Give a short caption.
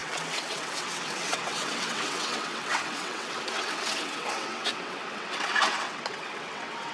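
Outdoor ambient noise: a steady hiss with a faint low hum under it, and a few light ticks and taps.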